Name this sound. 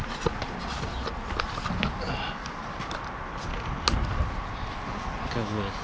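door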